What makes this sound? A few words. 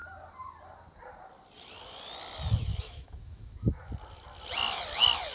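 cordless drill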